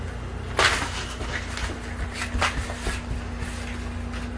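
Toddler moving about on a wooden floor and handling a plastic bag: a sharp knock about half a second in, then a few light clicks and rustles over the next two seconds, over a steady low hum.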